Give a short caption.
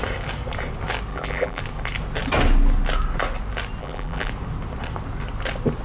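Close-up eating sounds of chocolate-coated ice cream bars being bitten and chewed: the chocolate shell cracks into many quick, crisp crackles and crunches, with wet mouth sounds.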